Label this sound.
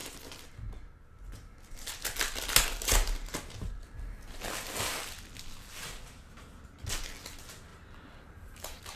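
foil wrapper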